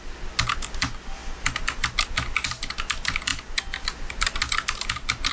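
Typing on a NuPhy Air75 low-profile mechanical keyboard with low-profile Gateron Red linear switches: a quick, even run of key clicks, several a second.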